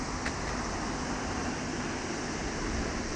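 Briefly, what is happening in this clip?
A Boeing 777-300ER's GE90 turbofan engines running at taxi power as the airliner rolls by.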